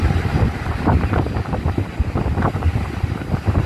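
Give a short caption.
Wind buffeting the microphone in irregular gusts, a steady low rumble with sharper thumps as gusts hit.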